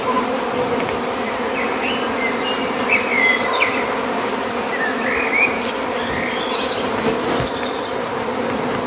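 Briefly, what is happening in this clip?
Honeybees buzzing around small hives in a steady, continuous hum, with scattered short high chirps over it.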